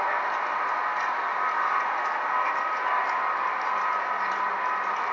Maribor, Slovenia - one square meter: metal and concrete gate
a metal grid within a concrete gate divides one section of the parking lot from the other. it vibrates with the wind and captures surrounding sounds. recorded with contact microphones. all recordings on this spot were made within a few square meters' radius.